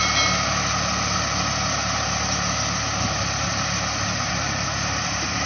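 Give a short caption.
Massey Ferguson 5245 DI tractor's three-cylinder diesel engine running steadily while it drives a rotavator through flooded paddy mud.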